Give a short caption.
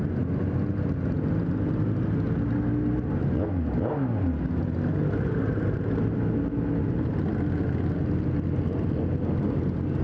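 Several motorcycle engines running together at low speed in a group ride, a steady engine hum.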